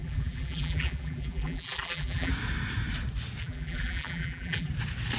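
White athletic tape pulled off its roll, with one short rasping strip-off about one and a half seconds in. Then a few faint crinkles and ticks as the tape is laid around the heel for a heel lock.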